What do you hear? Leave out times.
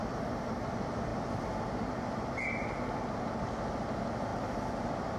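Class 43 HST power car's MTU diesel engine pulling the train slowly away from the platform.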